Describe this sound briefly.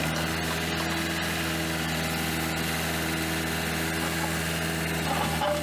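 Kubota four-cylinder diesel engine of a 2003 Vermeer CX224 mini excavator running steadily.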